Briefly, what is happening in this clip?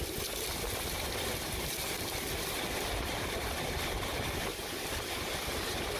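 Hurricane eyewall winds howling in gusts around a car, with wind-driven rain lashing against it. It is heard from inside the car, and the noise swells and eases as the gusts come and go.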